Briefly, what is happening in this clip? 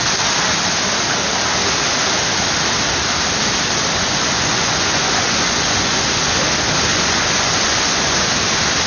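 Heavy tropical downpour driven by strong wind.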